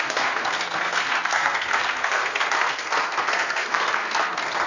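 A room of guests applauding: many hands clapping in a dense, steady patter.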